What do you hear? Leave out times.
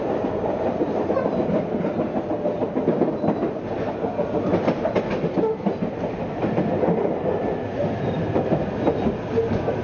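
Electric local train running along the rails, heard from inside the carriage: steady wheel and rail noise with irregular clacks.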